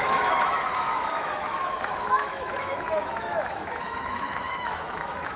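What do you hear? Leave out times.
Spectators shouting and cheering, several voices calling out over one another with long, drawn-out shouts.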